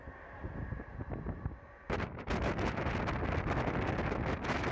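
Wind buffeting the phone's microphone at the open door of a moving train, over the train's steady running rumble. The buffeting falls away for about two seconds just after the start, then returns hard in rapid gusts.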